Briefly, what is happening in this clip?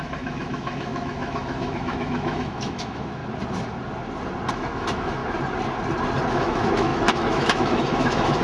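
Billard narrow-gauge diesel railcar approaching at low speed, its engine running with a steady note that grows steadily louder as it nears.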